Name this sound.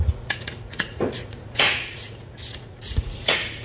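ratchet wrench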